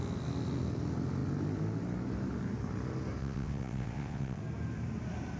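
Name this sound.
motorcycle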